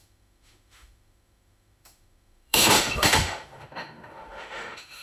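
SK Tools 3/8-inch drive round-head ratchet giving way at about 207 foot-pounds on a torque tester. A few faint clicks come as it takes the load, then, about two and a half seconds in, a sudden loud crack as its drive anvil snaps. Metal clatter follows and dies away over about two seconds.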